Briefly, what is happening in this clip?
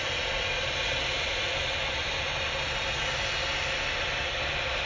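Live electro-acoustic improvised drone: a dense, steady layer of many held tones over hiss.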